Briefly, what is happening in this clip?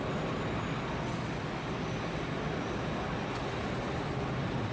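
Airbus A330-300's twin Rolls-Royce Trent 700 jet engines at takeoff thrust, a steady jet roar as the airliner lifts off and climbs away, slowly growing quieter.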